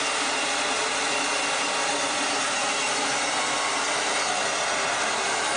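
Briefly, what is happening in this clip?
Large horizontal band sawmill running and its blade cutting steadily through a big oak log, with a dense, continuous sawing noise.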